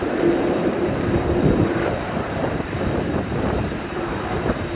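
Steady rumble and hiss of de-icing trucks working around a parked Boeing 747-400 freighter, with a hum that comes and goes.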